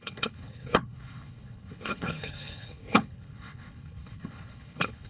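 A few scattered sharp metallic clicks and knocks of a hand wrench as a freshly broken-loose suspension link nut is twisted out, the loudest about three seconds in.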